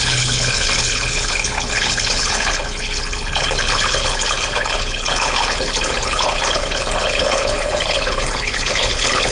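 Water poured in a steady stream into a pot of browned oxtails and broth, splashing into the liquid; the pour stops near the end.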